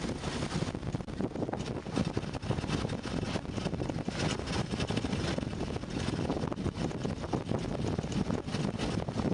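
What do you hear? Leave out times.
Wind rumbling on the microphone, with water rushing along the hull of a small sailboat under sail, the level flickering up and down with the gusts.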